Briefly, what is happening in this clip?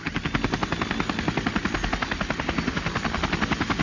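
Small remote-control coaxial toy helicopter in flight: its electric motors and rotor blades whirring with a fast, even flutter and a thin high whine.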